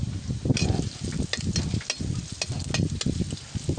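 Chopped ginger and garlic frying in hot oil in a wok, sizzling with many sharp pops and clicks, while a metal spatula scrapes and taps against the pan as they are stirred.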